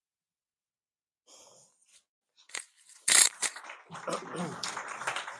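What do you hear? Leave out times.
Handling noise of a microphone being adjusted on its stand, heard through that same microphone: scattered knocks and clicks.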